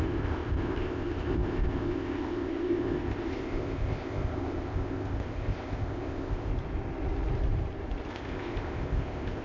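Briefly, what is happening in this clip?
Mountain bike riding down a dirt trail: a continuous low rumble and rattle from the tyres and bike over the ground, with a steady hum that slowly drops in pitch and a few sharp clicks.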